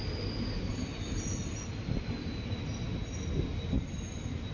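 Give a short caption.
Passenger train rolling slowly through a station, its wheels squealing on the rails over a steady low rumble.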